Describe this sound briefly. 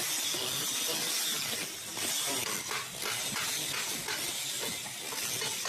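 Electric demolition hammer with a chisel bit chipping ceramic tiles off a concrete wall, with tile pieces cracking off and clattering down.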